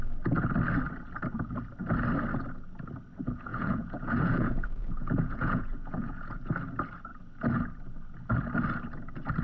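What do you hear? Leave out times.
Small sea waves lapping and slapping against the hull of a floating kayak, in irregular splashes close together.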